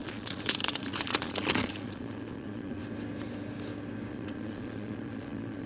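Foil Pokémon booster pack wrapper crinkling and tearing as it is opened, a dense run of crackles lasting about two seconds. After that only a faint steady hum.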